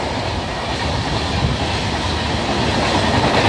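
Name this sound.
train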